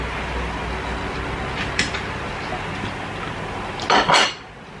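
Tableware clinking at a dinner table: a faint clink about two seconds in, then two sharp knocks in quick succession a little after four seconds, over a low room hum.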